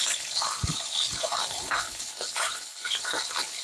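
A plastic spice packet crackling and rustling as cayenne pepper is shaken out of it, with a couple of dull knocks about a second in. Pork ribs sizzle steadily in a frying pan underneath.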